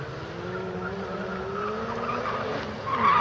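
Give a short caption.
Sports car's engine revving up and falling away repeatedly as it is driven hard around an autocross cone course, with tyres squealing loudly when cornering.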